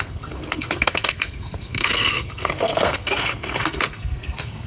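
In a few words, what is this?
wok spatula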